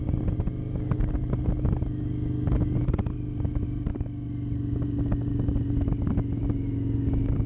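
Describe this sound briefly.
Motorcycle engine running while being ridden at road speed.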